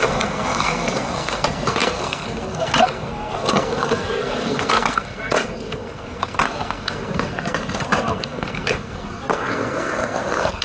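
Skateboards on a concrete skatepark: hard wheels rolling, with frequent sharp clacks and slaps of boards hitting the concrete at irregular moments, about one or two a second.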